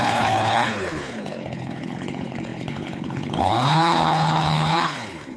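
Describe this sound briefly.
Chinese-made two-stroke chainsaw idling and revved in five bursts, its pitch rising and falling with repeated throttle blips before settling back to idle each time.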